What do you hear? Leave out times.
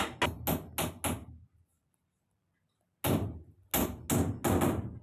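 A hammer striking a joint of green bamboo poles.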